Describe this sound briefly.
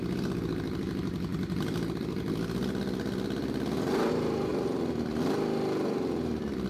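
Honda CB750's air-cooled inline-four running on a stand with fiberglass-wrapped baffle inserts in its exhaust: a steady idle.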